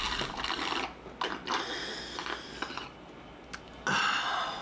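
Loud slurping as milk is drunk straight from a plastic cereal bowl, then a short clatter about four seconds in as the bowl with its spoon is set back down on the table.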